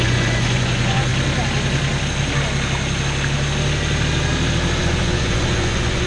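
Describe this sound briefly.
Engine of a small tractor with a front loader bucket running as it works, its note dropping and climbing several times as it is throttled up and down under load.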